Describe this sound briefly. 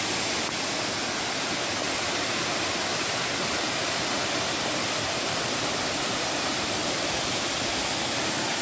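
Small waterfall splashing down rock ledges: a steady, even rush of water.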